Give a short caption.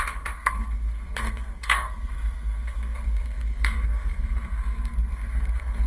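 Off-road 4x4 driving down a rough dirt forest track: a steady, heavy low rumble from the vehicle, with scattered knocks and rattles as it goes over bumps.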